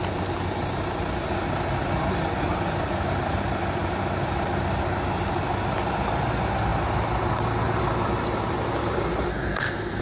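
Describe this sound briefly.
A low, steady engine hum.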